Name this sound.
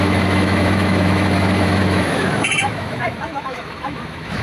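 crane truck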